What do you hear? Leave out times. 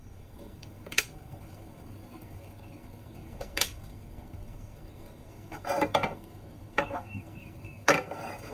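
A few sharp knocks.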